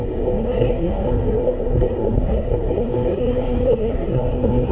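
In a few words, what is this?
machinery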